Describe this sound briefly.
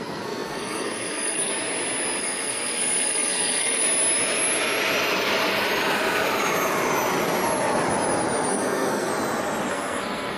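Jet Central Mammoth turbine of a radio-controlled Xtreme A.R.F. Vixen model jet.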